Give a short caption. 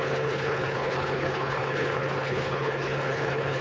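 Claas Lexion 770 combine harvester running steadily under load while harvesting maize with a Geringhoff nine-row corn header, a constant engine and machinery hum with a few fixed pitches.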